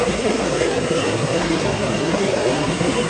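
Subway train running in an underground station: a steady loud rumble with a faint whine that slowly drops in pitch.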